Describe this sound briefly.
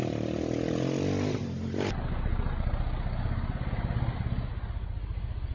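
Minirocket Raptor 150 cc single-cylinder four-stroke ATV engine being ridden, its revs rising and falling in several surges.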